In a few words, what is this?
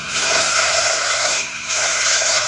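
rotary tool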